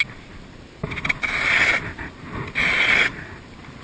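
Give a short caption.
Clicks and metal rattles of a small gas-canister camping stove being handled and fitted together.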